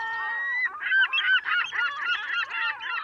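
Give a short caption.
Honking bird calls.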